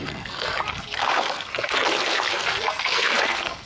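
Shallow lake water sloshing and splashing around legs as someone wades, louder from about a second in until near the end.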